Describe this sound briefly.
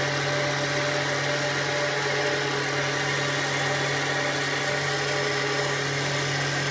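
Kenwood Chef A701A stand mixer's motor running steadily at speed 4, driving the A789 mincer attachment as it pushes cooked rice through the coarse screen. A constant electric hum with a few steady whining tones above it.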